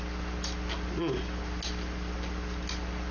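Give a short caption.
Eating sounds while picking at and chewing fried fish by hand: a few faint, scattered mouth clicks and smacks.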